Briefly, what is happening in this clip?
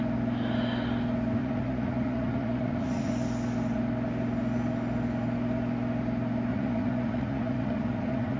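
Steady low hum of a running motor or household appliance.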